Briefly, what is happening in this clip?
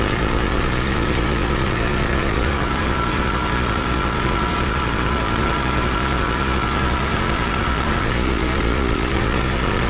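Gas engine of a Country Line 32-ton log splitter running steadily. Its tone shifts several times as the hydraulic pump takes load, with the ram pushing through and splitting a log.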